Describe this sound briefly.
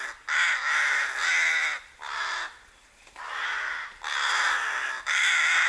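A flock of rooks cawing.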